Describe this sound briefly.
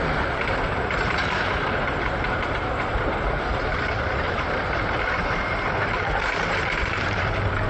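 Steady rumbling ride noise of a moving vehicle.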